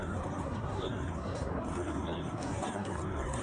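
Soft rustle of a rolled diamond-painting canvas being unrolled on a wooden table, over a steady background hiss, with a few faint short high chirps.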